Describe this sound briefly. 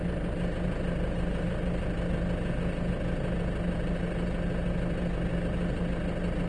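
Snow-plough vehicle's engine idling steadily, heard from inside its cab.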